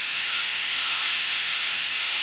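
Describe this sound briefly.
Battery-powered electric pepper mill grinding in a long, steady whir.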